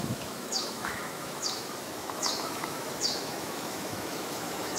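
A bird repeating a short, high call that drops in pitch, about five times at an even pace of roughly one a second. A soft low thump comes right at the start.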